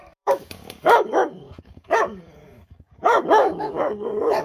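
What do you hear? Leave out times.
Dogs barking loudly, several in turn: short, sharp barks in quick runs with brief gaps between.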